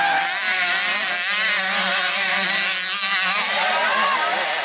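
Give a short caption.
Several motocross dirt bike engines revving hard through corners and climbs, their pitch constantly rising and falling as the riders shift and throttle on and off.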